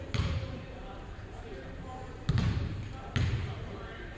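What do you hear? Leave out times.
A basketball bounced on a hardwood gym floor, about six separate bounces at uneven intervals, each echoing in the large gym.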